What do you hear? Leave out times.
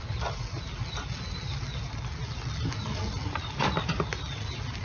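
Chicken wings sizzling faintly on a wire grill over charcoal, with scattered sharp taps and clicks as more wings are laid on the metal grate.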